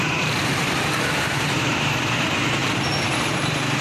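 Motorcycle engine running steadily while riding at speed through city traffic, with the steady rush of road noise from surrounding vehicles.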